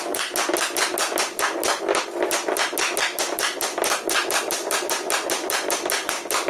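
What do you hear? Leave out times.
Small wooden ball knocked rapidly back and forth by a taped hockey stick blade on a stickhandling skill pad.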